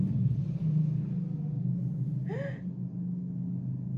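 A steady low hum runs throughout. About two and a half seconds in, a short voice sound rises and falls in pitch, typical of a gasp.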